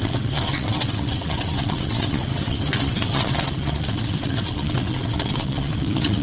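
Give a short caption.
Hail and heavy rain falling in a hail storm, heard from indoors through a closed window.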